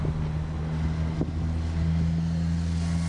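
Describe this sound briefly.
Motorcycle engine running close by.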